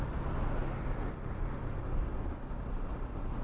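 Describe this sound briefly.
Bajaj Pulsar NS200's single-cylinder engine running at a steady cruise.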